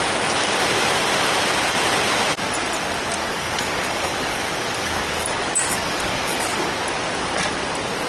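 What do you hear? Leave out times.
Steady rush of flowing water from a creek below.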